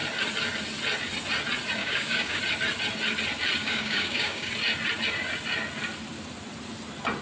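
Chopped garlic sizzling in hot olive oil in a frying pan, with a steel ladle stirring through it; the crackly stirring eases off about six seconds in, leaving the steady sizzle, and a single knock comes near the end.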